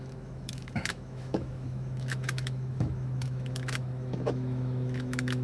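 Rubber bands being stretched and snapped one at a time onto a watermelon, a scattered series of short sharp snaps and clicks, over a steady low hum.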